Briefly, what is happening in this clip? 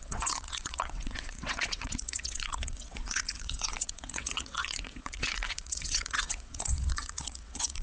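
Gummy jelly candy being chewed right at a binaural microphone: a dense, irregular run of small sharp clicks and squishes of close-up mouth sounds.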